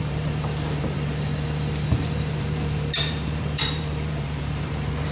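Two sharp metallic clicks, about two-thirds of a second apart, as a screwdriver works the terminal screws of a rotary changeover switch, with a faint knock just before them and a steady low hum underneath.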